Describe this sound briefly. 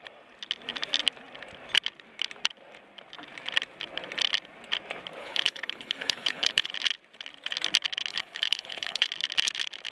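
Mountain bike rattling and clattering over a bumpy dirt singletrack: a dense, irregular run of clicks and knocks from the bike and its gear.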